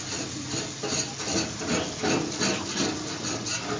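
Thin marinated beef steaks sizzling on a hot flat-top griddle, with a metal spatula scraping over the griddle surface in short repeated strokes, about three a second, as the meat is worked.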